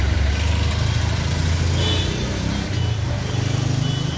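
A vehicle engine running at a steady low idle, its note rising a little about three seconds in.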